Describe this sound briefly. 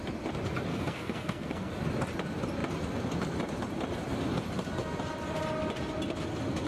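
Tista Express passenger train's coaches rolling by, wheels clattering steadily over the rail joints.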